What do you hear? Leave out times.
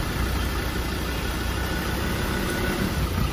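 A car driving along a paved road.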